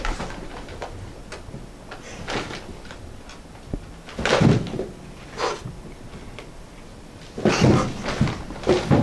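Wooden armchair knocking and scraping as a seated person hops it along a carpeted floor, in a cluster of loud knocks near the end. Before that, a few softer rustles and knocks as he handles a paper bag and shifts in the seat.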